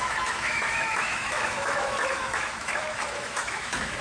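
Applause: many separate hand claps, with a steady pitched tone underneath.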